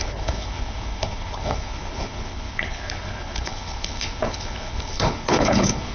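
Scattered light clicks and rustles of hands handling tear tape and a small card as the tape is laid and pressed down, with a short louder rustle near the end.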